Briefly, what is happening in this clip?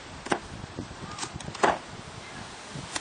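Playing cards being dealt and slapped down onto a cardboard box.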